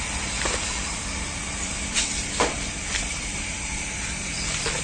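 Dry banana leaves crackling and snapping now and then as they are handled and pulled from the plant for kindling, over a steady low rumble.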